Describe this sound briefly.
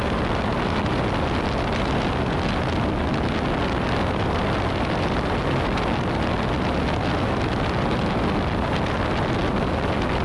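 Piper Pawnee tow plane's engine running steadily, mixed with wind rush over the airframe, heard from the cockpit on final approach.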